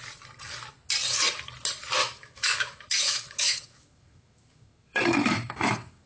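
A metal spoon stirring and scraping chopped vegetables in an aluminium pressure cooker, a quick run of clinks and scrapes against the pot's sides. After a short pause, the pressure cooker's lid knocks against the pot as it is put on and turned shut.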